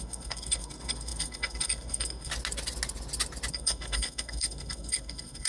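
Kitchen scissors snipping over and over in a small glass bowl of salted shrimp to mince it: a run of quick, light clicks, with a cluster of louder clinks of metal against glass near the end.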